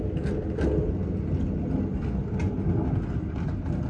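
Outdoor street ambience: a steady low rumble of passing traffic, with a few faint clicks.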